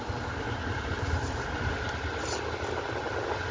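Steady low rumble of a car heard from inside the cabin, with a faint even hiss over it and one short high-pitched tick about two seconds in.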